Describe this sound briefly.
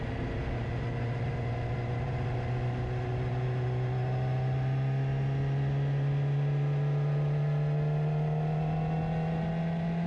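Motorcycle engine under way.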